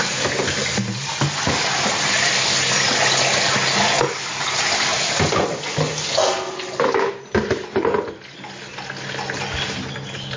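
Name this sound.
water tap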